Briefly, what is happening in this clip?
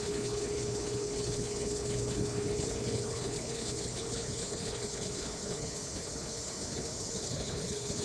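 Wood-Mizer LX250 bandsaw mill sawing through a horse chestnut cant: a steady, even run of motor and band blade in the wood, with the dust collector drawing sawdust through its hose.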